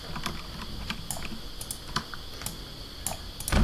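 Scattered clicks of a computer keyboard and mouse in use, with one louder dull thump near the end.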